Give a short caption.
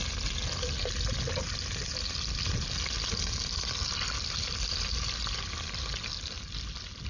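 Impala shank searing in hot oil in a cast iron pot, a steady sizzle as the meat is sealed.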